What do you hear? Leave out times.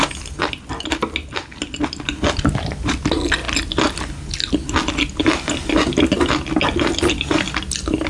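Close-miked chewing of spicy stir-fried small octopus: a dense run of mouth clicks and smacks.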